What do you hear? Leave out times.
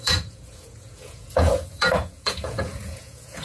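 Wooden spatula stirring vegetables and tofu in a dark-coated wok.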